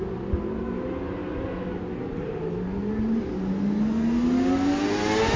Jacksons Ln, Scarborough, UK - Gold Cup 2020 ...
Gold Cup 2020 ... 600 odd Qualifying ... Memorial Out ... dpas bag MixPre3 ...